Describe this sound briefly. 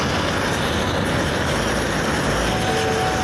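Handheld gas torch burning steadily: a loud, even rushing flame noise that does not let up.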